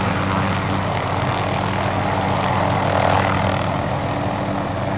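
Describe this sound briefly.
MD 500-series light helicopter's turbine and rotor running with a steady hum, slowly growing louder as it lifts a sling load on a long line and climbs.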